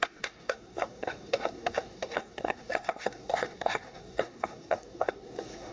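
Scrambling eggs in a pan: a utensil knocks and scrapes against the pan in quick, uneven clicks, about three or four a second.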